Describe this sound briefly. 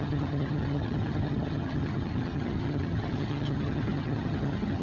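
Samsung WW90T684DLHS7 front-loading washing machine running its drum: a steady motor hum over a pulsing low rumble.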